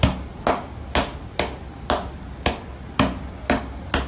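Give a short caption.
A series of sharp, snapping clicks.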